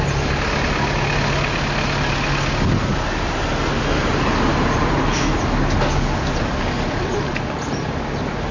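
Road traffic: a heavy vehicle's engine running with a steady low hum over road noise, fading near the end.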